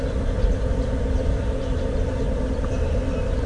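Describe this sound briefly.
City street ambience: low traffic rumble under a steady hum, with a few faint clicks.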